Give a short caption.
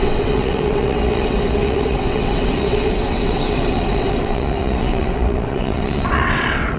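Rail wheels squealing on the track as a train runs.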